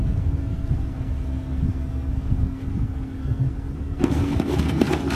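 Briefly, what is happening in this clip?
Komatsu PC130F-7 excavator's diesel engine running steadily, a low rumble with a constant hum.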